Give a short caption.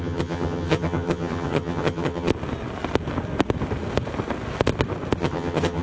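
Aerial fireworks going off in steady succession: deep booms from the shell bursts under dense, continuous crackling and sharp cracks.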